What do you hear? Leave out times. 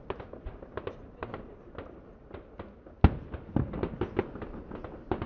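Aerial firework shells bursting at a distance: an irregular run of sharp bangs and pops.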